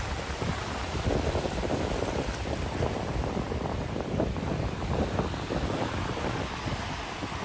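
Small sea waves breaking and washing through the shallows, with wind noise on the microphone.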